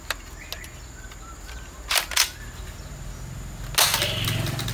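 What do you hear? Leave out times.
Battery-powered toy M416 gel-bead blaster firing single shots in semi-auto mode.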